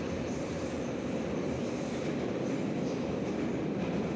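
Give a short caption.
Em-501 metro car heard from inside the passenger saloon while running: a steady, loud noise of steel wheels on the rails that keeps up evenly throughout.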